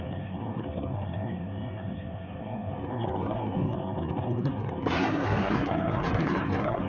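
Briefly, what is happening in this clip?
Popocatépetl's ash eruption rumbling steadily and deeply.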